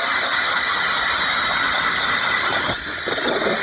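Milwaukee 2704 cordless hammer drill spinning an 8-inch Nils ice auger in a freshly drilled hole, churning water and slush to flush the ice chips out. The motor whine and splashing get quieter about three seconds in.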